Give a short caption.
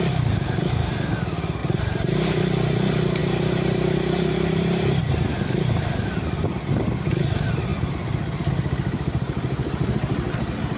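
Motorcycle running while being ridden.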